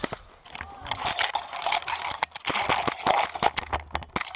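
Airsoft guns firing rapid, irregular strings of sharp clicks, loudest and densest in the last two seconds, over the rustle and crackle of branches being pushed through while on the move.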